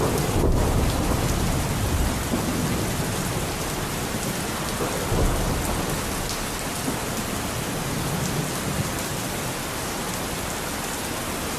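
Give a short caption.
Steady rain with rolling thunder.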